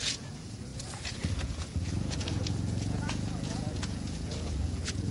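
A burning truck: a low steady rumble with scattered sharp crackles and pops.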